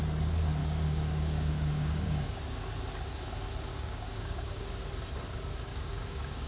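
Ferrari F12 Berlinetta's 6.3-litre V12 idling steadily; about two and a half seconds in the idle settles lower and quieter.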